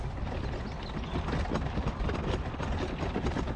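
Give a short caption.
Mobility scooter riding over a rough track: a constant, dense clatter of small knocks and rattles over a steady low rumble.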